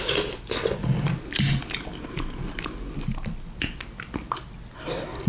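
Close-miked chewing of a saucy seafood boil, with a sharp mouth smack about one and a half seconds in and scattered smaller clicks.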